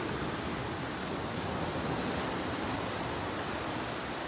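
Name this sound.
ocean surf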